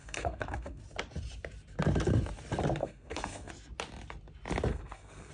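Inflated latex modelling balloons rubbing against each other and the hands as they are twisted into shape: irregular sharp clicks and squeaks, with a longer stretch of rubbing about one and a half to two and a half seconds in.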